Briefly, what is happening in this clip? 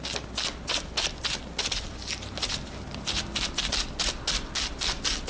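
Crumpled bubble wrap loaded with paint dabbed repeatedly onto paper.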